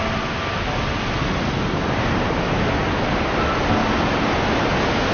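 Steady rushing wash of ocean surf, with a few faint held tones over it near the start and again about three and a half seconds in.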